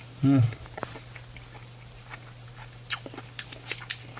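A short hummed 'mm' from a man's voice about half a second in, then scattered faint small clicks and taps.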